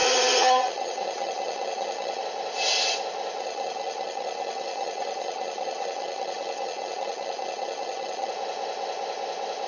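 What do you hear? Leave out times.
RC truck sound module (Servonaut) in a 1/14 Scania R620 playing a diesel engine idling steadily.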